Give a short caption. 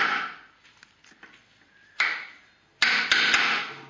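Hammer driving a carving chisel into a wooden djembe shell, cutting a geometric relief pattern.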